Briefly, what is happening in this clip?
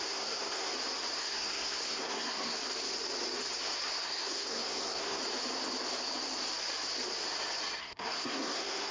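Thousands of plastic dominoes toppling in one continuous dense clatter as a domino-built Christmas tree collapses.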